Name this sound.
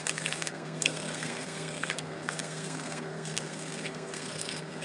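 wood lathe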